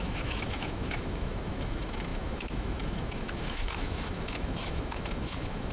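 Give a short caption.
Scissors snipping through folded origami paper: a run of short, irregular snips, a few of them sharper than the rest.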